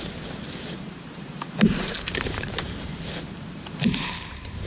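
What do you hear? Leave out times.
Double-bit axe chopping into a very dead, dry oak log.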